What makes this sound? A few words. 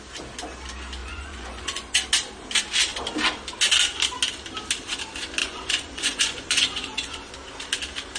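aluminium stand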